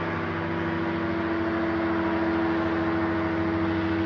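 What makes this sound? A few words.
paramotor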